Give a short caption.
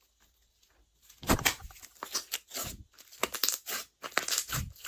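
Hands squeezing and kneading a large mass of mixed slime: irregular sticky squelches and sharp clicking pops.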